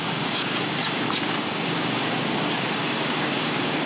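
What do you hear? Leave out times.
Steady outdoor background noise with faint, distant voices of people talking and the hum of far-off traffic, plus a few light clicks later on.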